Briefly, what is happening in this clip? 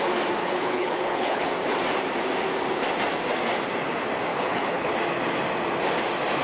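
Electric commuter train running alongside a station platform, its wheels clattering over the rail joints.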